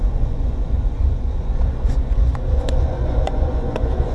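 Coal train's hopper cars rolling past at a grade crossing: a steady low rumble of steel wheels on rail, with a few sharp clicks in the second half.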